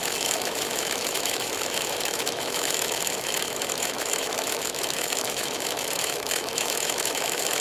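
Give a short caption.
Steady rush of wind and road noise on a Contour action camera's microphone, carried along at riding speed in a pack of road bikes, unchanging throughout.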